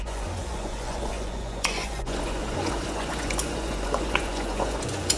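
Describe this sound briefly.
Pot of water at a rolling boil with lasagna sheets in it, bubbling steadily.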